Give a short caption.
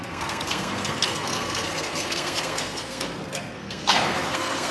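Industrial machinery running.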